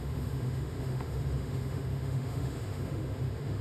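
A steady low hum, like a running motor or fan, with faint scraping of a slotted spatula stirring potato filling in a pan.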